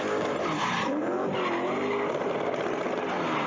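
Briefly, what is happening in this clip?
Car engine revving hard with squealing tyres, as in a burnout. The engine's pitch swings up and down several times over a steady rush of tyre noise.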